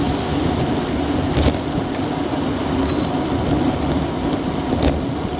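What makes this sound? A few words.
wind noise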